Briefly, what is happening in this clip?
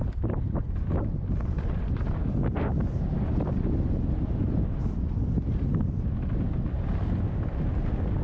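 Wind buffeting a camera microphone on a fast downhill mountain-bike run, a steady loud rumble.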